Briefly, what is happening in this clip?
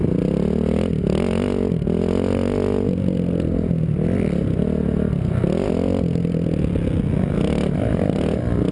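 Dirt bike engine revving up and down continuously under hard riding on a motocross course. Several sharp knocks and some clatter come from the bike hitting bumps, all picked up by a helmet-mounted camera.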